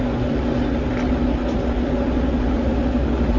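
A steady machine hum: a constant low drone with a held tone, like a running appliance motor.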